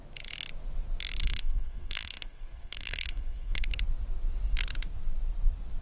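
Certina DS PH200 diver's watch bezel being turned in short runs: about six bursts of rapid ratcheting clicks, a little under a second apart, really loud and firm.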